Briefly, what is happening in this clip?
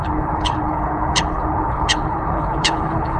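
Distant jet airliner engines running with a steady rumble and a held hum whose pitch creeps slightly upward.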